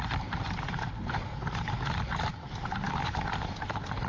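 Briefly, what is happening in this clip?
Bicycle riding noise: a dense, irregular run of clicks and rattles over a steady low rumble.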